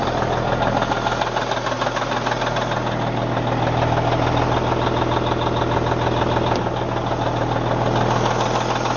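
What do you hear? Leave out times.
Heavy diesel engine of a 1999 Peterbilt 379 semi-truck idling steadily.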